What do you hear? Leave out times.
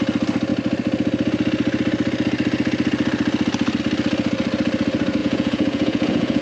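2020 Yamaha WR450F's single-cylinder four-stroke engine running at steady revs as the dirt bike rolls over a rocky trail.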